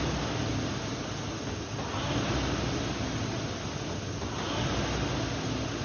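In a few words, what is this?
rowing machine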